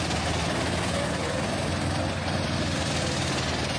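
Go-kart engines running steadily as several karts drive through a corner of the circuit, an even engine drone with no break.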